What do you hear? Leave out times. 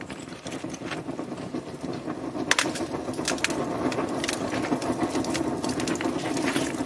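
Thermite charge burning in a rail-welding crucible.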